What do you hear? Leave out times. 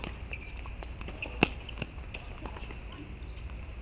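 Tennis rally on a hard court.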